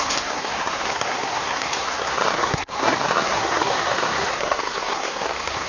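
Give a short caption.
Steady rain falling on maize leaves and surrounding vegetation, an even hiss.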